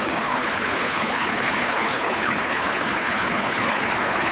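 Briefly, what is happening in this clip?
A Montreal Metro rubber-tyred subway train running past close by: a steady, loud rumble of wheels and running gear with a hum held at a few steady pitches.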